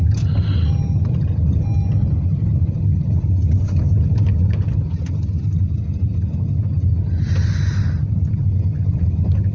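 Steady low rumble of road and engine noise inside a moving car's cabin, with a brief rush of noise about eight seconds in.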